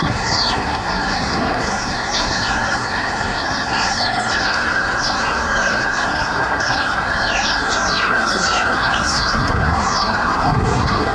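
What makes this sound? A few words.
chirping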